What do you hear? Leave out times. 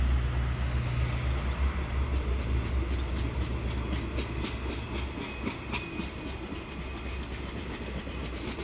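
A CN diesel freight locomotive passes close by.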